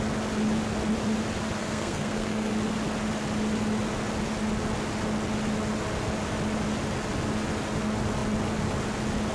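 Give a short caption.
Model airplane's motor and propeller running at a steady high pitch under loud wind rush, heard from a camera on board in flight.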